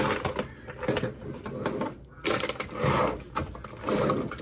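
Irregular clicks and knocks of small objects being handled and set down, with short bursts of rustling, about three and four seconds in.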